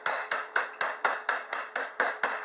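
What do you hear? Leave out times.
Wooden rolling pin beating a zip-top bag of pretzel sticks against the countertop, crushing the last big pieces.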